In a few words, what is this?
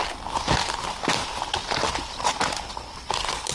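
footsteps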